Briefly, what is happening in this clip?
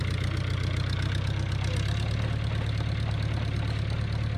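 Fiat 411C crawler tractor's four-cylinder diesel engine idling steadily.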